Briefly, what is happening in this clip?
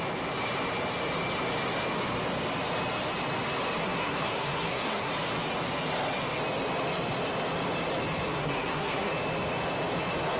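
Jet engines running on an aircraft carrier's flight deck: a steady rushing noise with a faint high whine above it.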